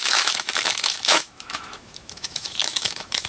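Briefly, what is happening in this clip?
A football-card pack's wrapper being torn open and crinkled by hand.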